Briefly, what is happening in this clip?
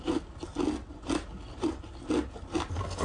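Close-up crunching of a mouthful of shaved and crushed ice being chewed.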